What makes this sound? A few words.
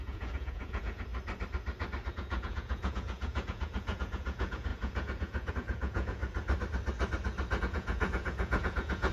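steam train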